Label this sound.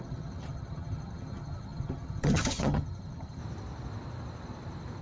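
door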